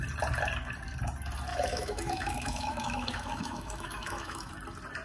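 Lemon water with ice poured from a plastic bottle into a drinking glass: a steady splashing pour.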